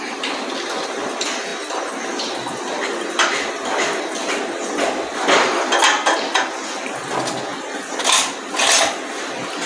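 Glass dishes clinking and knocking as fried besan fritters are handled between a glass plate and a glass bowl of water, with several sharp clinks in the second half, over a steady hiss.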